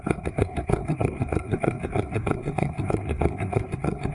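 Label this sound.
motor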